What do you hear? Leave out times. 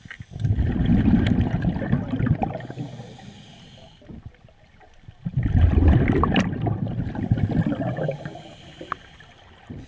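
Scuba diver breathing on a regulator underwater.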